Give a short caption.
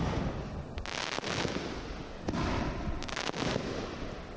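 Aerial firework shells bursting overhead.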